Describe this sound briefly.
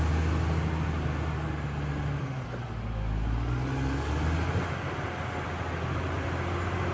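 Caterpillar D6R XL bulldozer's diesel engine working as the blade pushes soil and brush. The engine note dips and recovers a few times under load.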